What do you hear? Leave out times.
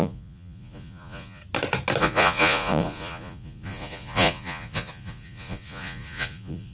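Toy packaging being opened by hand: irregular bursts of tearing and crinkling wrapper, mixed with scattered clicks and taps.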